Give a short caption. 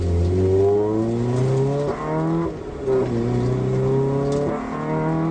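Honda Civic SiR's 1.6-litre VTEC four-cylinder engine revving hard on track, heard from inside the cabin, its pitch stepping down at each gear change.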